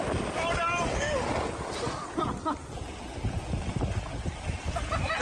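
Several short, high-pitched shouts and calls with no clear words, over wind rumbling on the microphone.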